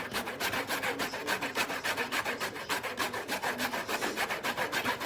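Horseradish root grated by hand on a stainless steel box grater: fast, even rasping strokes, about five a second.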